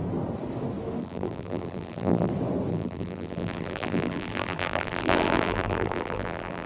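Thunderstorm: rolling thunder swelling several times over steady rain, a storm effect laid in as the intro of a hip-hop track.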